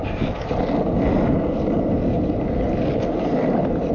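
Steady rolling rumble of small wheels on smooth pavement while riding, with wind noise on the microphone.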